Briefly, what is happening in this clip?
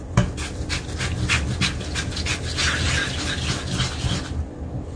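Hands rolling and pressing soft bread dough into balls on a silicone baking mat.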